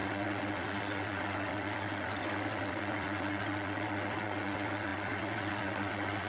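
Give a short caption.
Metal lathe running steadily, its chuck turning a bolt while a twist drill fed from the tailstock bores the bolt's central gallery.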